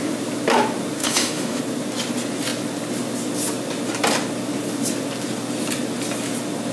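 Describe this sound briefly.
Paper cards being handled and dropped into a cardboard box: a few faint paper rustles and soft taps.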